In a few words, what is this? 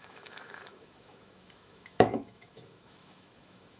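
spray can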